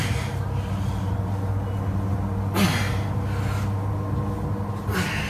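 A man's hard exhales, three in about five seconds, one with each rep of a single-arm resistance band chest fly: breathing under exertion. A steady low hum runs underneath.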